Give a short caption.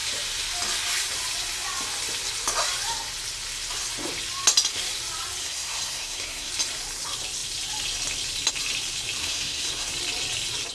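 Pointed gourd (parwal) and potato pieces sizzling as they shallow-fry in oil in a steel kadai. A perforated metal spoon scrapes and clinks against the pan as they are stirred.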